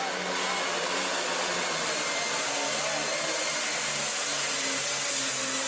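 Hot-farm class pulling tractor's diesel engine at full throttle under load, pulling the sled: a loud, steady roar with a high whine, its note shifting up and down.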